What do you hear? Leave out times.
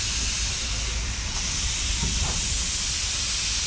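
Steam locomotive venting steam.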